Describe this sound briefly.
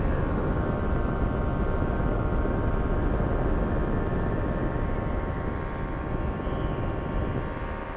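Quad City Challenger II ultralight's engine and propeller droning steadily in cruise flight, with a rush of air.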